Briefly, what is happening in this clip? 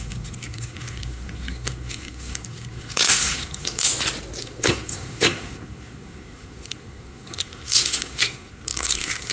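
Thin plastic slime tubs crinkling and clicking as they are handled and squeezed to push slime out.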